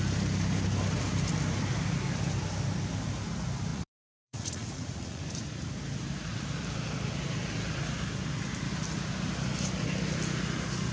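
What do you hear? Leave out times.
Background road traffic.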